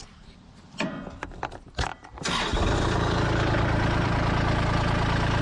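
Kubota L2501 compact tractor's three-cylinder diesel engine being started: the starter cranks unevenly for about a second and a half, the engine catches about two seconds in, and it settles into a steady idle.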